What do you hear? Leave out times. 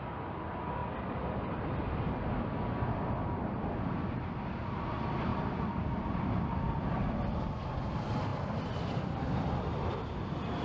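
Boeing 747-400 freighter's four jet engines on final approach, passing close by: a loud steady roar that builds.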